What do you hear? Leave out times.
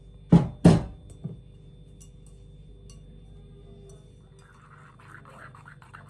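Kitchen utensils against a glass mixing bowl of ground walnuts.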